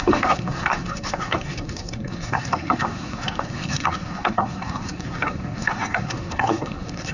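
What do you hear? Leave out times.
Fishing net being hauled by hand over the side of a small wooden outrigger boat: irregular knocks and clicks as the net comes over the gunwale, with water dripping and splashing, over a steady low hum.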